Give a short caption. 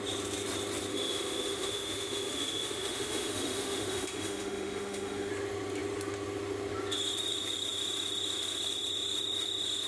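Sieg C3 mini lathe running while its cutting tool turns a ferrocerium (ferro) rod, throwing sparks: a steady motor hum under a scraping, hissing cut, with a high squeal that comes and goes.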